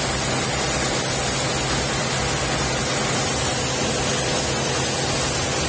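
Coffee milling machine running steadily: a constant loud rushing noise over a steady low drone.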